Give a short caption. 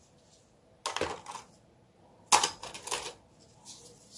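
Small plastic containers handled on a table: a few sharp clicks and clatters as a jar is opened and cups are set down.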